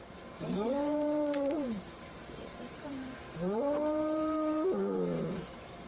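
Cat yowling twice while restrained on an exam table: two long, drawn-out calls about two seconds apart, each rising in pitch, holding, then falling away.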